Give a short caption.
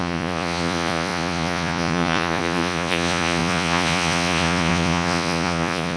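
Steady rush of wind on the microphone and sea water against a sport-fishing boat, with a low engine hum underneath.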